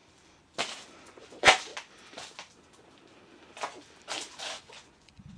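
Handling noise from cameras being moved about by hand: several short rustles and knocks, the loudest a sharp knock a little under two seconds in.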